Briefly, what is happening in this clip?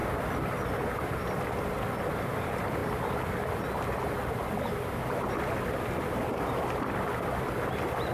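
Small waves lapping and splashing at the shoreline, a steady wash dotted with small splashes, over a faint steady low hum.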